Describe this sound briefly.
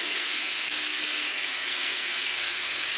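Chicken and vegetables sizzling in a hot wok, with a steady hiss, while a metal spatula scrapes and clacks against the pan as they are stir-fried.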